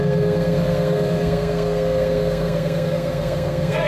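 Live band holding a low sustained drone chord over the concert sound system, steady and easing slightly in level, in a pause between spoken vocal lines.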